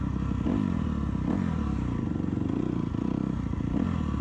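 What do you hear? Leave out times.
Suzuki 250 motocross bike's engine under way.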